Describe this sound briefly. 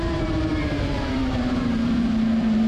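2006 Suzuki GSX-R750 sport bike's inline-four engine at track speed, recorded on board with heavy wind rush over the microphone.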